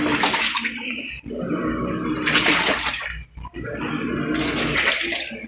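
Panasonic top-load automatic washing machine agitating a full tub of water and laundry: the pulsator swishes and sloshes the load in strokes of about two seconds, with short breaks between and a faint motor hum under the water. The machine runs without the loud scraping from underneath, since the worn, sagging suspension springs that let the motor rub on the base have been replaced.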